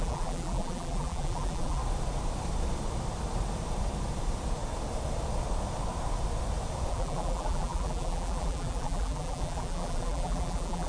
Dorridge, West Midlands, UK - Garden 20
3 minute recording of my back garden recorded on a Yamaha Pocketrak